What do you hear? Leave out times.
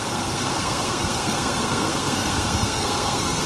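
Steady outdoor rushing noise spread evenly from low to high pitch, with no distinct events.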